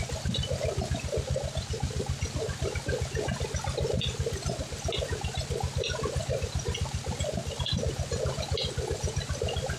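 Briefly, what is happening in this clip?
Tubewell water gushing from the outlet pipe and splashing onto a woven net bed and the ground, a steady heavy splash. Under it, the tubewell pump's engine runs with an even, fast pulsing beat.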